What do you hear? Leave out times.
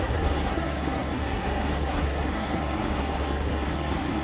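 Railway station platform ambience with a steady low hum.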